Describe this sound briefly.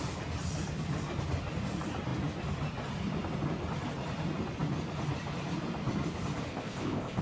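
Freight train's container flatcars rolling past on the rails in a steady rumble and clatter.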